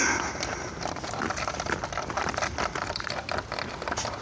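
A long wooden stick dragged along asphalt by a Labrador, scraping and crackling in irregular clicks, louder for a moment just after the start.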